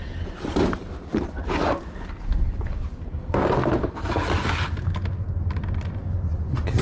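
Knocks and clatter of household items being shifted and handled in a small room, with a longer scraping, rustling stretch in the middle.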